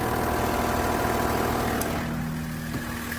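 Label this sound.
diesel engine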